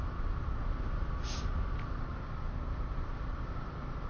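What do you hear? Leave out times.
Motor scooter riding along a road: steady engine and road noise with heavy wind rumble on the microphone.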